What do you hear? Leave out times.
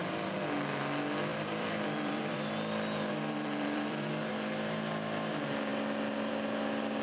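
Dodge Ram pickup's diesel engine held at high revs through a long burnout, its rear tyres spinning on the pavement. The engine note dips and climbs back a few times but never drops to idle.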